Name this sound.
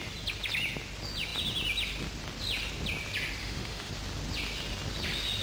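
bird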